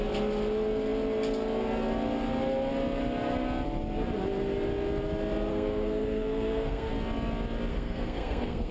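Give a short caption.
Stock Honda B18C5 1.8-litre DOHC VTEC four-cylinder of a Civic EG race car, heard from inside the stripped cabin under hard acceleration. Its pitch climbs in long rising pulls and drops at each gear change.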